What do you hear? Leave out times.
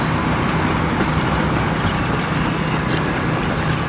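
A boat moving on the water: a steady rush of water and wind with a low, even hum underneath.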